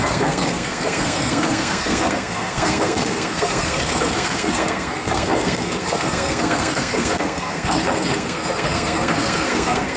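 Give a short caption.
Automatic power-cord plug crimping machine running: a dense, steady clatter of mechanism noise with frequent short knocks and hiss.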